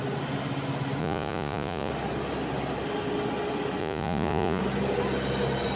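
Diesel engine of a Manitou MBL 745S backhoe loader running as the machine drives through deep mud, growing louder and higher about four and a half seconds in.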